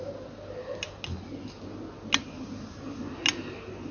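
A few light, sharp clicks, about four in all and spaced irregularly, from hands at work with a tape measure on cloth.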